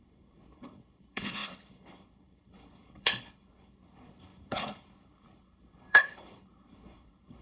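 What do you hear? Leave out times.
China plates and metal cutlery clinking and knocking together as breakfast is dished up.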